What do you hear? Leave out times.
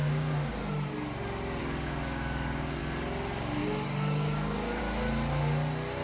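GM LS3 6.2-litre V8 with a small Whipple supercharger running at wide-open throttle under load on an engine dyno, its pitch climbing steadily through the rev range toward about 6,400 rpm.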